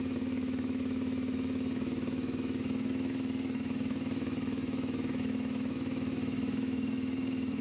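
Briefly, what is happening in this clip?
Kawasaki Ninja 250SL's single-cylinder engine idling steadily on its stand, warming the engine oil before it is drained.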